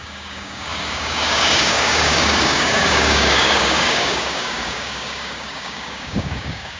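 Electric multiple-unit passenger train passing along the platform at speed. Wheel and rail noise with a low hum swells over about two seconds, holds, then fades, with a faint falling whine as it goes by. A few sharp knocks near the end.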